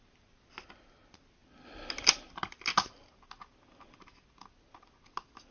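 Small clicks and light taps of a precision screwdriver and a tiny screw being handled and fitted into a netbook's frame, with a brief louder scuffle and two sharp clacks about one and a half to two and a half seconds in.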